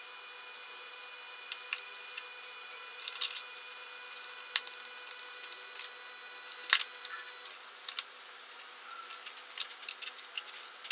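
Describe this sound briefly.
Scattered small clicks and taps of a cordless drill's plastic and metal gearbox parts being handled and picked at with a thin metal tool on a wooden bench, some in quick clusters.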